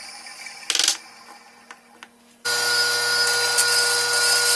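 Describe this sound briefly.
Drill press boring a 3/8-inch hole through a cherry block.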